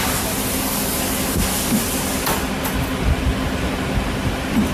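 CNC camless spring forming machine running as it forms flat wire hook springs: a steady hum with a constant tone, broken by a few short knocks and clicks from the tooling.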